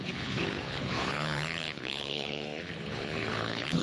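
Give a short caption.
Several motocross bikes racing past, their engines revving up and down as riders work the throttle and shift through the corners.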